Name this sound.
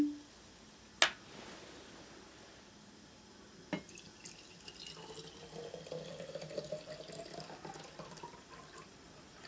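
liquid pouring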